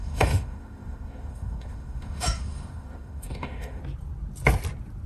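A kitchen knife knocking three times on a plastic cutting board while ham is cut, the middle knock with a brief ring.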